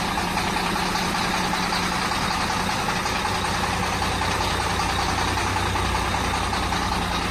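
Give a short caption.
HOWO dump truck's diesel engine idling steadily.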